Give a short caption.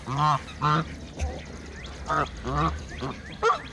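Goose honking: a series of short, separate honks, several of them in quick pairs.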